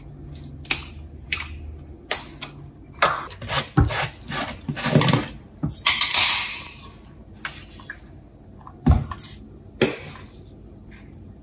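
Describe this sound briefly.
Walnut pieces being broken up by hand and dropped into a ceramic bowl: light clicks and taps at irregular intervals.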